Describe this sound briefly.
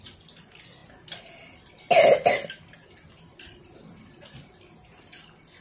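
A child eating with wooden chopsticks.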